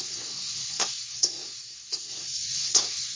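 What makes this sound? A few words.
stir-frying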